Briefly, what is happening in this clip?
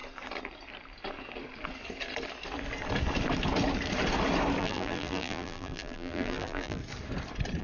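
Hardtail mountain bike being ridden down a dirt trail: a continuous clattering rattle of the bike over rough ground, full of fast clicks, with a low rumble underneath.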